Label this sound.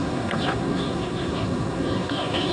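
bird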